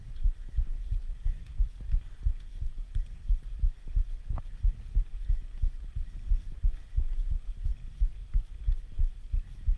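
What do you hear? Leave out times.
Low rumbling buffeting on an action camera's microphone while a mountain bike is ridden uphill.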